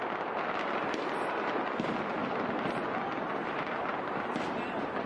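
Fireworks display going off in a dense, unbroken barrage of bangs and crackle, with no pause between bursts.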